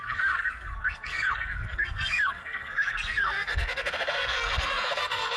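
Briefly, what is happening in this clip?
Emperor penguin colony calling.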